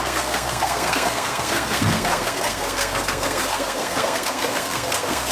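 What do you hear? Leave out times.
Thin fountain jets arcing into a plunge pool, a loud steady splashing of water on water.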